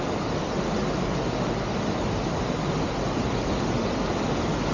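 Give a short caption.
Steady rushing of a waterfall, its falling water making a continuous even roar that grows gradually a little louder.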